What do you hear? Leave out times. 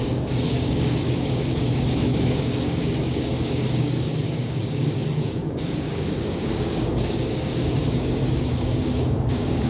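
Gravity-feed paint spray gun hissing steadily as compressed air atomises paint onto sheet-metal panels. The hiss breaks off for an instant a few times between passes.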